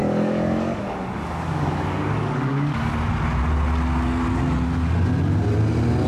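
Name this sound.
car engine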